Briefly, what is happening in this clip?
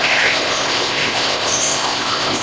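Steady street background noise, an even hiss with faint voices mixed in.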